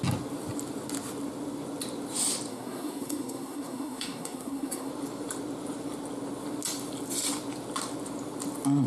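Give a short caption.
Close-up eating sounds: chewing and small wet, sticky noises from mouth and fingers as chicken wings are eaten, with scattered light clicks over a steady low hum.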